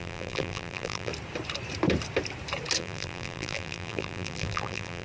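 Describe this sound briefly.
Sparse, irregular knocks and clicks over a steady faint hiss: a small wooden outrigger boat drifting at sea while an ultralight jigging rod and spinning reel are worked.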